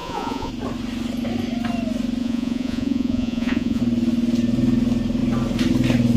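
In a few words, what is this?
cat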